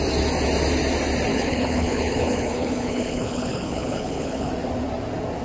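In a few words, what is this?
traffic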